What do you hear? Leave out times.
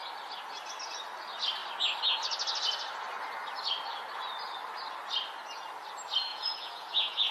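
Small songbirds chirping and calling.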